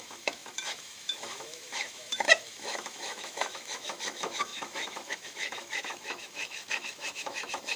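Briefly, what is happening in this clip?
A metal spatula scrapes and stirs egg and onion around a large aluminium pan in quick, repeated strokes, with a few louder knocks against the metal. The pan bottom is being scraped so the food does not stick.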